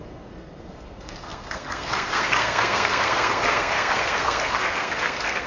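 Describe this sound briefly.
Audience applauding.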